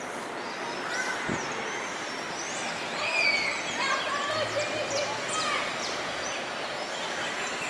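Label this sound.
bird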